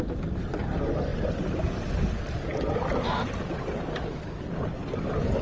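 Wind buffeting the microphone over the sound of sea water washing around a small fishing boat.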